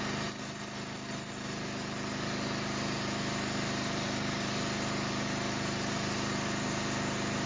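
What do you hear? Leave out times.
DOFF superheated steam cleaner in use: a steady hiss of steam jetting from the lance nozzle against the render, over the steady hum of the machine unit running.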